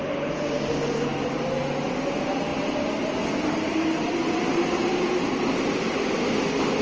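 Madrid Metro 7000-series train moving along the platform and accelerating, its traction motors whining slowly up in pitch over a steady rumble of wheels on rail.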